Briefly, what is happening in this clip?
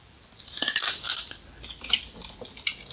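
Light clicks and scrapes of the BMW N42's Valvetronic bracket assembly being handled and set down onto the cylinder head.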